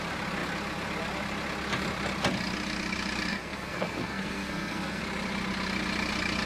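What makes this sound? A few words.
backhoe engine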